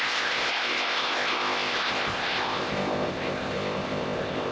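Steady jet roar from a formation of Canadair CT-114 Tutor trainers, each powered by a single turbojet, flying overhead.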